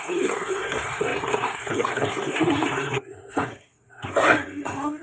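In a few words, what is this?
water tap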